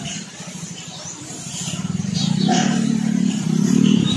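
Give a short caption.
Domestic pigs grunting in their pens.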